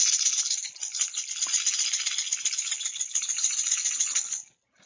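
A baby's toy rattle shaken steadily, a dense, fast rattling that stops abruptly about four and a half seconds in.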